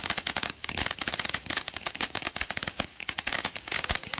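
Small ground fountain firework spraying sparks, with a dense fast crackle of many small pops.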